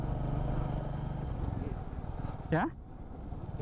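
Royal Enfield Meteor 350's single-cylinder engine running steadily at cruising speed, heard from the rider's seat with wind rushing over the microphone. The engine hum thins out a little before halfway, and a single short spoken word comes near the end.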